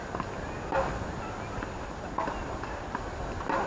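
Tennis ball being struck by rackets and bouncing on a hard court during a rally: three sharp pocks about a second and a half apart, the loudest about a second in and near the end, with fainter pocks in between.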